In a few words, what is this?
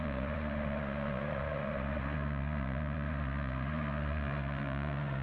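forklift engine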